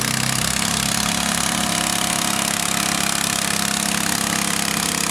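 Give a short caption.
Garden tractor engine running steadily under load as it pulls a weight-transfer sled, with a fast even pulse.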